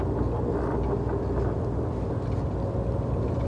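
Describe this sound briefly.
DAF truck's diesel engine running steadily under way, with road noise.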